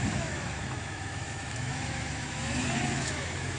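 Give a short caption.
Engine of a lifted Jeep Grand Cherokee running under load as it crawls through deep mud ruts.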